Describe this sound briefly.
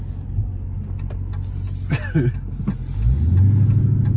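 Car engine in eco mode, heard from inside the cabin, running quietly under light load.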